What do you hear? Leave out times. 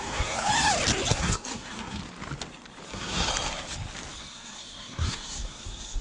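Tent door zipper being pulled open.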